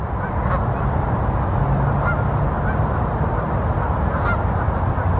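Canada geese honking, a few short calls spread out over a steady rushing background noise with a low rumble.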